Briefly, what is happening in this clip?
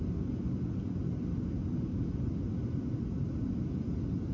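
Steady low cabin rumble of a Boeing 737-700 in flight, heard from inside the passenger cabin: airflow over the fuselage and the CFM56-7B jet engines running evenly.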